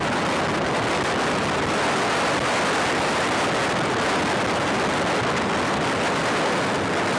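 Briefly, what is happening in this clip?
Loud, steady wind noise buffeting the microphone of a camera on a sport motorcycle moving at road speed.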